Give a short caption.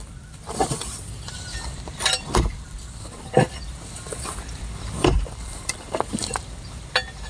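Long-handled hoe chopping into grassy soil in slow, repeated strokes.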